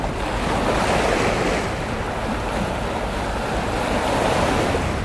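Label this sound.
waves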